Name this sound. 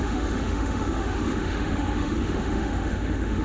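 hop harvester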